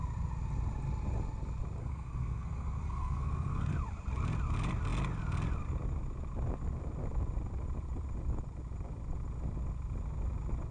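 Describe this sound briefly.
Motorcycle engine running under a camera mounted on the bike as it rides slowly, its revs rising and falling several times over a heavy low rumble.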